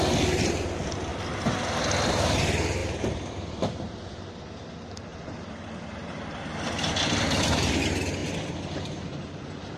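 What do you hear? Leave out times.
Small four-wheeled mini trucks driving past one after another, the engine and tyre noise of each swelling as it comes close and fading as it goes, about seven passes in all.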